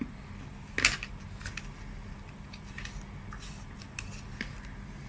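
Metal spoon scraping and clicking against the inside of a plastic cup of ice cream. The loudest scrape comes about a second in, with lighter taps and scrapes after it, over a faint steady hum.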